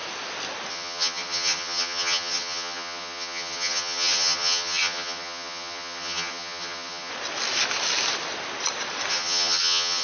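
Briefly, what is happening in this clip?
Knife cutting and scraping into frozen cow-head meat on a wooden block, in scattered short strokes.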